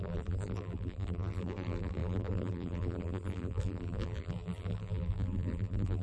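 Steady wind rumble on the microphone aboard a sailboat under way, with water rushing along the hull and a few faint clicks.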